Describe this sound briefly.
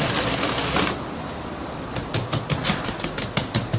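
Hands tapping and patting the sides of a mould filled with wet cement, to settle the mix and drive out air bubbles so the cast has no holes.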